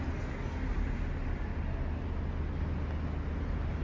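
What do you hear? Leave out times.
Steady city street traffic: a low rumble of car engines with the hiss of tyres on wet pavement.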